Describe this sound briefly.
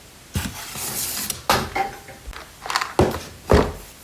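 Hands handling a small cardboard board-game box and its contents: scattered taps, clicks and short rustles at irregular intervals as the box is moved and opened and its cards and tokens are handled.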